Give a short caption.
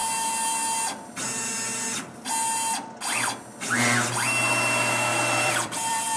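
Tormach PCNC 770 mill's stepper-driven axes whining as the table moves through an automatic probing cycle that finds the centre of the box. The pitch shifts from one move to the next, and the sound cuts out briefly many times as the axes stop and reverse.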